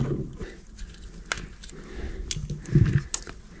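Scattered sharp clicks and small scrapes of a plastic wire nut being twisted onto stiff copper wire ends. The wire nut is not catching and tightening properly.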